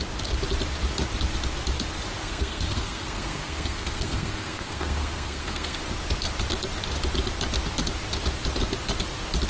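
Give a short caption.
Computer keyboard typing: irregular runs of keystrokes as words are typed, with pauses between runs.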